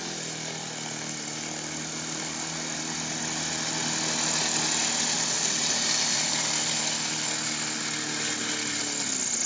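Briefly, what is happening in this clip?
Homemade propeller-driven aerosled running across ice: the propeller and motor start at once and run at high speed as a steady drone with a whine on top.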